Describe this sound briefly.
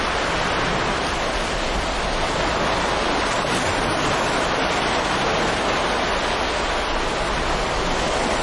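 Ocean surf breaking and washing onto a beach.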